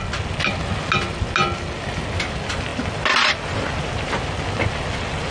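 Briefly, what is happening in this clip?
Metal spoon stirring and scraping food in a cast-iron skillet: a series of sharp clicks and taps against the pan, with a few longer scrapes, over a steady low sizzle of frying.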